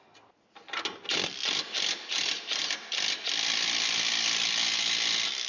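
Power tool running a nut onto a front suspension bolt: a string of short trigger bursts, then a steady run of about two and a half seconds that stops abruptly. The nut is only being snugged, not fully tightened, until the suspension load is back on it.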